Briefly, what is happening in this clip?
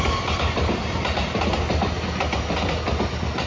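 The Marine Liner rapid electric train (JR West 223-5000 series with JR Shikoku 5000 series cars) passing close by.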